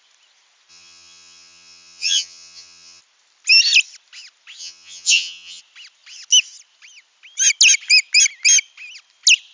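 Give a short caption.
Ospreys calling: clusters of short, high whistled chirps, repeated in bursts.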